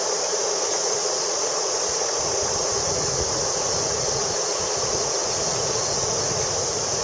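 Steady rush of river water running over shallow gravel, under an unbroken high-pitched chorus of insects.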